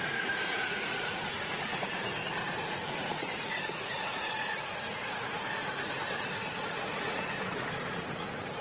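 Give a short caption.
Freight train passing close at speed behind a Class 186 (Bombardier TRAXX) electric locomotive.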